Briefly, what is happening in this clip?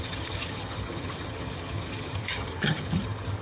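Butter sizzling faintly on the hot ribbed plate of an electric sandwich grill.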